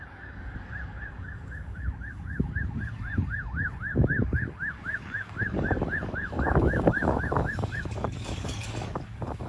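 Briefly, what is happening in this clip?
Emergency vehicle sirens responding to a structure fire.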